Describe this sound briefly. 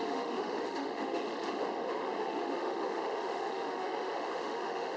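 New York City Subway trains running through the station: a steady, loud rolling rumble of steel wheels on rail that holds throughout as cars pass along the platform.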